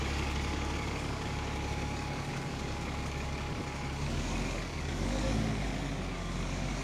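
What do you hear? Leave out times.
A modern single-deck service bus's engine running steadily as the bus pulls away around a bend.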